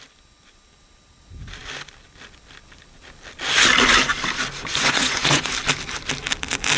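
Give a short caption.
Wind rushing over a descending model rocket's on-board keychain camera.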